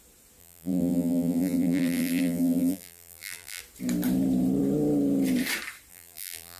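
Domestic tabby cat growling over a small snake it has caught: two long, low, steady growls of about two seconds each, the possessive growl of a cat guarding its prey. A few short clicks come between and after them.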